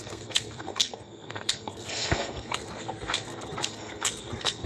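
Close-miked chewing of an oily mouthful of rice and pork gravy, with irregular wet mouth clicks and lip smacks.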